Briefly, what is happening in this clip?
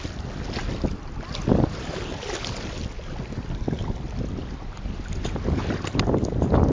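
Shallow sea water sloshing and splashing around the legs and hands of someone releasing a large redfish, with wind buffeting the microphone in irregular gusts.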